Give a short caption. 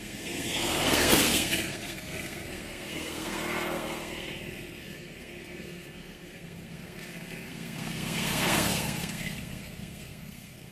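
Road vehicles passing one after another, each rising and fading away.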